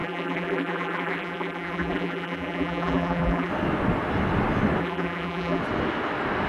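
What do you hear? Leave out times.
Airbus A350-900 airliner's Rolls-Royce Trent XWB jet engines on final approach and landing: steady jet engine noise with a faint whine.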